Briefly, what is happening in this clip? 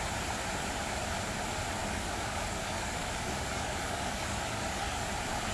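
Steady rushing and splashing of a large fountain's many water jets falling back into its pool.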